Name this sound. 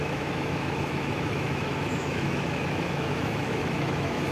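background noise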